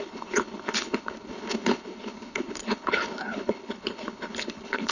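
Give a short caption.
Close-up chewing of french fries in a creamy sauce.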